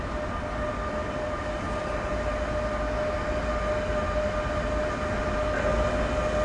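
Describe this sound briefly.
Electric locomotive hauling a freight train of tank wagons, approaching and passing.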